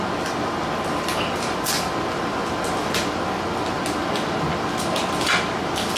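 Crab leg shells cracking and snapping as they are broken apart by hand: a few sharp cracks, the loudest about one and a half and five seconds in, then a quick run of smaller clicks near the end, over a steady low hiss.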